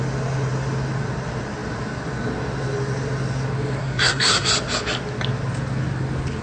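A woman coughs in a short burst about four seconds in, over a steady low hum.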